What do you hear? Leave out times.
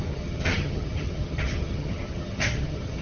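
Screws being turned in by hand to fix a radiator bracket to the wall.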